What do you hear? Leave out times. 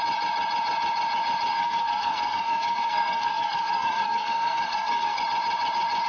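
Leadframe stamping machine running: a steady high whine with a fast, even rattle over it.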